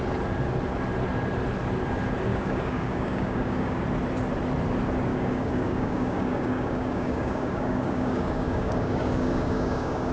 Leffis Key Preserve, Bradenton Beach, Florida, USA - Leffis Key Preserve
Medley of surf and passing motorboats.